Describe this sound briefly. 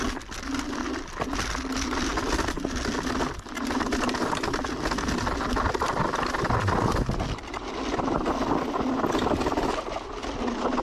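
Riding a Yugen RX11 electric scooter: steady wind rush and buffeting on the microphone with road rumble, and a low hum that comes and goes.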